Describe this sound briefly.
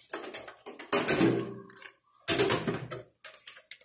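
Irregular clicks, taps and scrapes of a CPU cooler being handled and fitted by hand onto the motherboard's mounting bracket.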